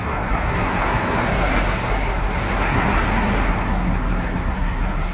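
Road traffic: a passing vehicle, a rushing noise over a low rumble that swells to a peak around the middle and then eases off.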